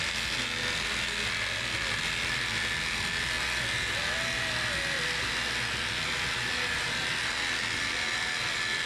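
Cordless electric dog grooming clippers running steadily as they shave a dog's matted coat, a constant buzz with a thin high whine.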